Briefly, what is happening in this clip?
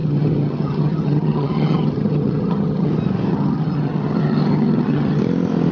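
Honda TMX125 Alpha's single-cylinder four-stroke engine running steadily at low speed, a low, even drone, with other motorcycle engines running close around it.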